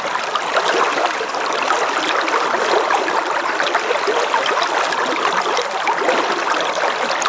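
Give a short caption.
River water flowing: a steady rushing babble that keeps an even level throughout, with no deep rumble underneath.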